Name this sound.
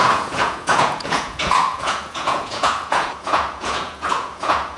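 horse hooves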